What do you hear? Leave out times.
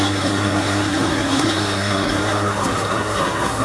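Hakone Tozan Railway Moha 1 electric railcar running slowly through a sharp curve, heard through an open window: the steady hum and gear whine of its nose-suspended traction motors over the running noise of the wheels on the rails.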